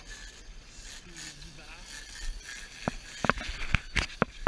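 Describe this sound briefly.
Steady wind and water noise on an offshore fishing boat.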